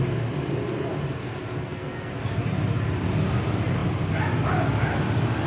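A motor vehicle engine running with a steady low rumble. Three short dog yips come about four seconds in.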